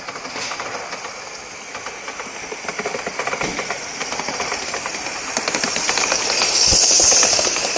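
Live-steam Gauge 1 model steam locomotive running toward the microphone, a rapid train of chuffs and clicks growing louder, with a strong steam hiss about six and a half seconds in.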